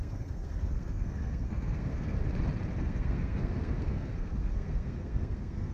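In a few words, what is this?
jet airliner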